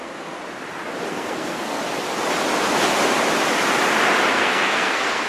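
Ocean surf: a soft hiss of a wave washing in, swelling over about three seconds and easing off slightly near the end.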